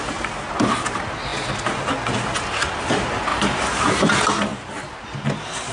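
Cardboard packaging being handled: a box lid and moulded pulp insert knocking, rubbing and scraping, with a cluster of louder knocks about two thirds of the way through.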